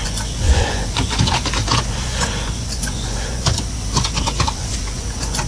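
Computer keyboard typing: faint, irregular keystrokes.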